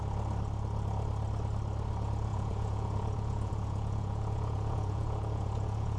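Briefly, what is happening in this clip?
Cessna 172S's Lycoming IO-360 four-cylinder engine and propeller idling steadily on the ground, heard from inside the cabin.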